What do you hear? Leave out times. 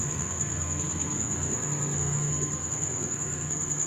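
Crickets trilling steadily in one continuous high-pitched note.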